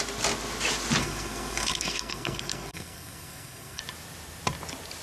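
Scattered light clicks and rustling from someone moving about and handling cables and tools, over a low background hum. The hum cuts off about halfway through, leaving a couple of isolated sharp clicks.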